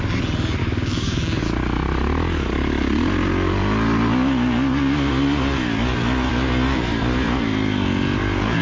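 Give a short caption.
Kawasaki motocross bike's engine, heard on board, revving up and dropping back over and over as the rider accelerates, shifts and rolls off around the track.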